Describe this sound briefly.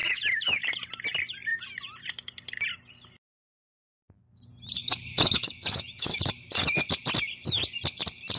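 Recorded calls of purple martin and tree swallow, played one after another.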